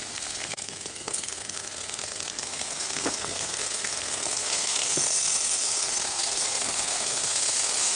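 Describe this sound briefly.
Flour-dredged pollock fillet pieces sizzling in hot sunflower oil in a frying pan. The sizzle starts sharply as the first piece goes in and grows steadily louder as more pieces are added.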